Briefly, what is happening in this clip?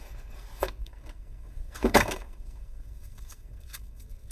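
A small cardboard CPU retail box being cut open and unpacked by hand: its seal slit with a metal pick, the flaps opened and the contents pulled out, giving an irregular run of scrapes, clicks and rustles.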